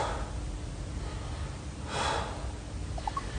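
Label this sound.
breathing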